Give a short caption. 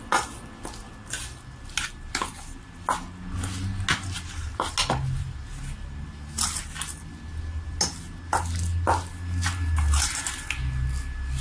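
A metal spoon clinking and scraping against a stainless steel mixing bowl while stirring crumbly dough: irregular sharp clicks and knocks, a few louder than the rest.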